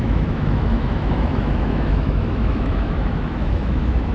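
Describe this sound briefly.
Busy city street traffic.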